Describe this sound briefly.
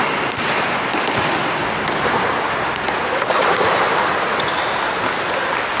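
Basketballs bouncing and knocking during shooting drills, a scatter of short sharp thuds over a steady background noise.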